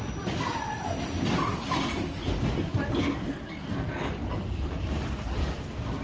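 R46 New York City subway car running along the track: a steady rumble of wheels on rail, with irregular clacks over rail joints and a brief wheel squeal about half a second in.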